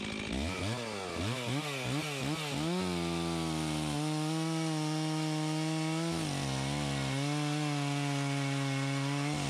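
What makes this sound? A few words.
chainsaw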